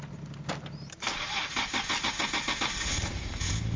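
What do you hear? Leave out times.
Nissan Skyline R33 GT-R's twin-turbo straight-six being started.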